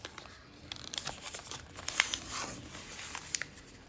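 Paper rustling and crinkling with small clicks as a kraft paper mailer envelope is sealed with double-sided tape: the tape's backing strip is peeled off and the flap is pressed shut.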